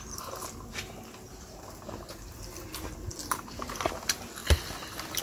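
People chewing and biting food close to the microphone: bánh xèo rolled in rice paper with greens, with scattered small wet clicks of mouths and food. There is one louder dull thump about four and a half seconds in.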